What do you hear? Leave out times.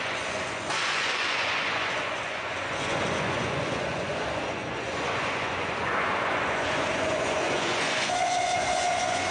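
Automatic rebar sawing and threading line running: a steady clatter of machinery and steel bars on roller conveyors.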